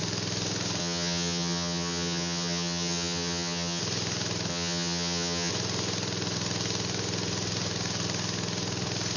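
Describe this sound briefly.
A boat's engine running steadily at an even speed, a constant low hum with a hiss of wind and water over it.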